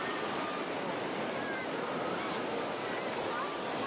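Steady rush of shallow ocean surf washing in around the feet, with faint voices of other people mixed in.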